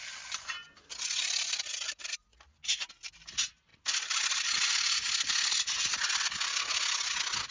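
A flat file rasping along the cut edge of steel cable tray in repeated strokes, deburring the cut; it comes in short broken scrapes at first, runs steadily from about halfway, and cuts off abruptly near the end.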